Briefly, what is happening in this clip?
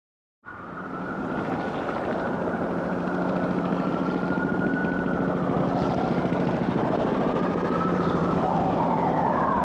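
City ambience: a steady rumble of traffic with distant sirens wailing, their pitch slowly rising and falling and overlapping.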